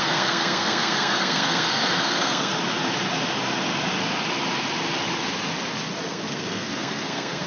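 Splash-pad fountain's ground-level water jets spraying up and splashing back onto the paved basin: a steady rushing hiss of water that eases slightly about three seconds in.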